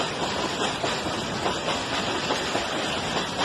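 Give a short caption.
Freight train of tank wagons rolling past close by: steady wheel-on-rail rolling noise with many small clicks and clanks from the wheels and couplings.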